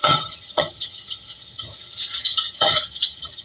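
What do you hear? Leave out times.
Chopped garlic sizzling in hot oil in a wok, with a spatula stirring it and knocking against the wok several times.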